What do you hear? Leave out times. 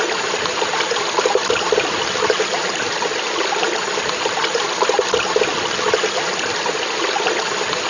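Small forest stream running steadily over rocks, with a thin steady high-pitched tone above the water.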